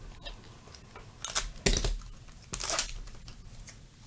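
The wrapper of a Topps Heritage baseball card pack being torn open and crinkled by hand, in a few short rips about halfway through and again near the end.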